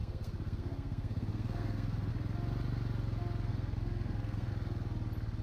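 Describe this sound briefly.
Royal Enfield Himalayan's single-cylinder engine running steadily at low speed, with an even putter of firing pulses, as the motorcycle rolls slowly in a low gear.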